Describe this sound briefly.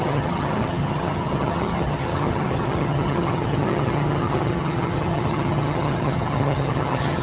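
Steady diesel engine and road noise of a Mercedes-Benz Citaro C2 articulated city bus, heard from inside the cabin as it drives along at a steady pace.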